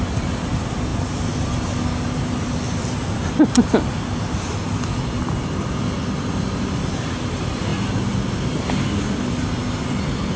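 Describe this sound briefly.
Steady background hum of motor traffic.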